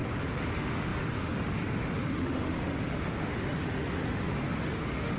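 Loud, steady rush of airflow and engine noise picked up by an action camera mounted on the outside of a light single-engine propeller plane in flight. It cuts in suddenly just after the start.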